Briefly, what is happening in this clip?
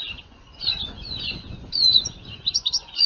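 Small finches twittering and chirping.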